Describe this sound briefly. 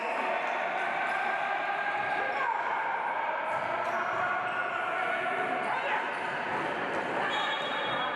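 Basketball game in an echoing sports hall: a basketball bouncing on the court floor amid voices and shouts from players and spectators, with short high squeaks.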